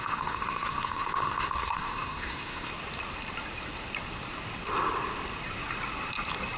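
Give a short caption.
Scuba regulator breathing heard underwater.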